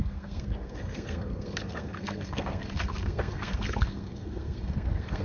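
Small ripples lapping and splashing lightly at the sand edge of calm, shallow water, with a low rumble on the microphone that swells near the start and again near the end.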